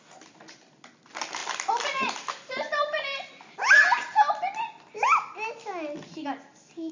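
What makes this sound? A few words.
children's voices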